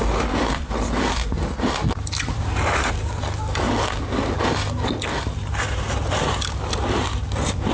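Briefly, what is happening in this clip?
Close-miked biting and crunching of a block of ice: many sharp cracks and crunches in quick, irregular succession.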